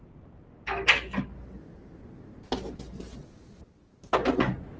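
Handling noise of a euphonium and its cardstock practice mute: three short bursts of knocks and papery rustles about a second and a half apart, the first the loudest.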